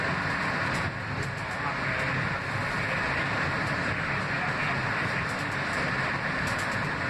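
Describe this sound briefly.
Steady running noise inside a moving R160B New York subway car travelling at speed between stations.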